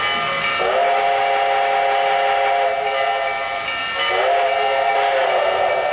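O-gauge model steam locomotive's whistle blowing twice: one long blast starting about half a second in, then a second blast about four seconds in.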